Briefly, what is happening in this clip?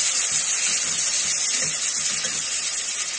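Diced tomatoes sizzling in hot oil with fried onions and garlic in an aluminium pot: a loud, steady hiss that eases slowly as the pan cools under them.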